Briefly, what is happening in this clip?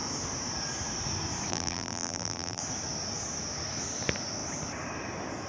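A steady, high-pitched insect chorus that wavers slightly, over a faint wash of background noise.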